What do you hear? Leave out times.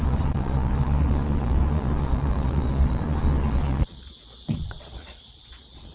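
Insects chirring in a steady high drone.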